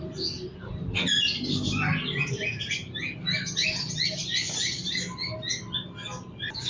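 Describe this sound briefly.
A flock of caged budgerigars chattering, many quick high chirps and squawks overlapping.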